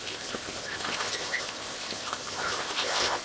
lake Ekoln is full of tiny ice shards, chiming and jingling as they are being washed out on the beach.
recorded with Zoom H2n set directly on a rock, 2CH, windscreen. postprocessed with slight highpass at 80 Hz.
Svealand, Sverige, 9 February, 10:32